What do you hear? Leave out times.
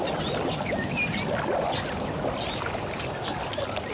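Outdoor ambience.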